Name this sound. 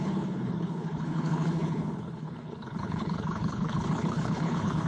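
diesel engine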